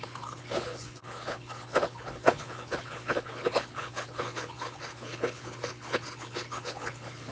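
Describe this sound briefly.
Scissors cutting printer paper: a run of irregular snips and crisp paper crackles as the excess margin is trimmed off a printed sheet, which is turned between cuts.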